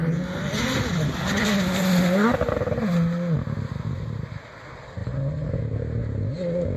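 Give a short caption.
Rally car engine revving hard on a gravel stage, its pitch climbing and dropping again and again with gear changes and throttle.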